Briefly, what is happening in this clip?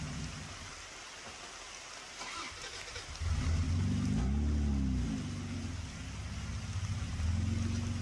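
Toyota Land Cruiser's engine labouring at low speed as it crawls over mud and rocks.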